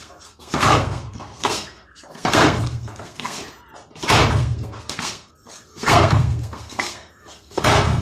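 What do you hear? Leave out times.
Bare-fist kizami zuki jab punches striking a wall-mounted wooden makiwara striking post.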